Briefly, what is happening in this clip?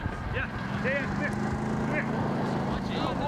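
Distant raised voices calling out in short shouts.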